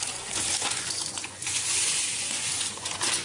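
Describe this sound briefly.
Plastic packet of pickle masala crinkling and rustling as the spice powder is shaken out of it, an irregular dry crackle.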